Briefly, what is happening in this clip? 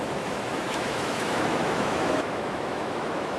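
Waterfall's steady rushing of falling water.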